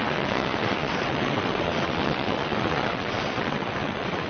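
Audience applauding steadily, a dense even clatter of clapping.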